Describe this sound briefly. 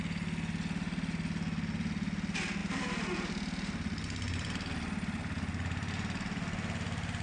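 Sears Suburban 12 garden tractor's single-cylinder Tecumseh engine running steadily while plowing snow.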